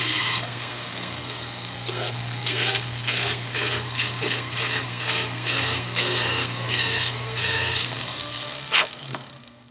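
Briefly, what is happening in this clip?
Small rotary motor spinning a bur with a steady low hum, the bur grinding harshly in short on-and-off passes as it cuts into the metal bezel setting to enlarge the seat for a cabochon.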